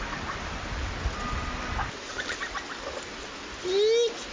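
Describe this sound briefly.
Flock of grey domestic geese honking while they feed.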